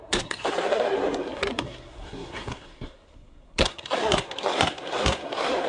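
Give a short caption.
AR-15-style 16-inch carbine firing Wolf Gold ammunition.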